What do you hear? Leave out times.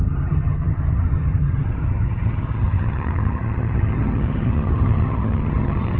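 McDonnell Douglas MD-80 series jetliner flying low on landing approach: steady jet engine noise.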